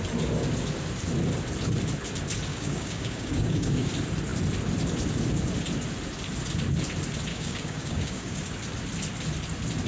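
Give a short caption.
Steady rain falling and dripping off a house.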